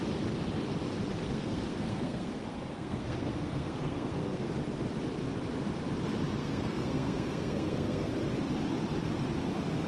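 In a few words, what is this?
rushing water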